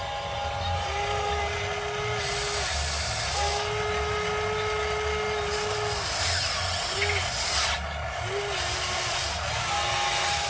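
Huina 580 RC excavator's motors whining as the arm and bucket move through dirt. Several steady whines start and stop, with short pitch slides at the starts and stops, over a constant hiss.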